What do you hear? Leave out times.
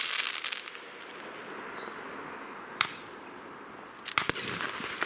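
Geisha Event Immortal Gold, a 100-shot 30 mm consumer fireworks battery, firing: rapid launches and shell bursts.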